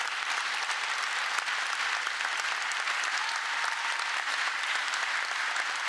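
A large standing audience applauding steadily, many hands clapping at once.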